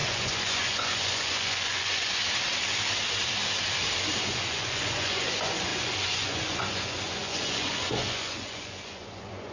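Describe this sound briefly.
Flat rice noodles sizzling in a hot non-stick wok as they are stirred with a metal slotted spatula, with four sharp clacks of the spatula against the pan.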